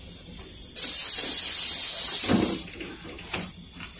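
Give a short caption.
Compressed air venting from a PAZ 32054 bus's pneumatic system.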